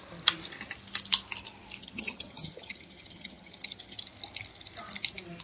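Pop Rocks popping candy crackling in Sprite: a faint, irregular scatter of tiny pops and clicks.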